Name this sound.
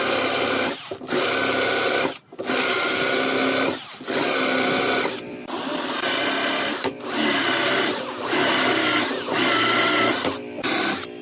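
cordless drill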